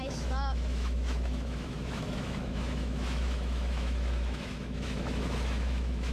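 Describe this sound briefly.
A boat engine running steadily, with wind buffeting the microphone. Crushed ice rattles and clatters as it is poured over a swordfish in an insulated fish bag to chill the catch.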